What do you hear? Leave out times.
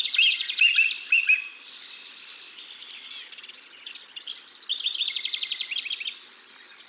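Wild songbirds singing in the surrounding woods.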